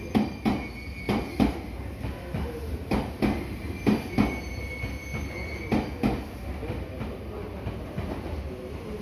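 Meitetsu commuter train moving along the platform, its wheels clacking over rail joints in pairs with a thin wheel squeal at times; the clacks die away after about six seconds.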